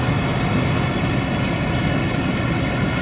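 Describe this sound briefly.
DAF XF truck's diesel engine running, a deep steady hum.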